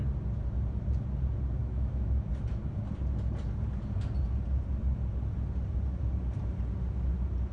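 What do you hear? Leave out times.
Volvo city bus heard from inside at the front.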